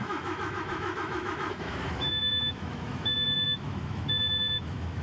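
PACCAR MX-11 diesel engine in a DAF CF truck started on the starter motor, catching in the first two seconds and then idling. From about two seconds in, the dashboard warning buzzer beeps four times, about once a second, sounding the red STOP warning for air pressure too low after the start.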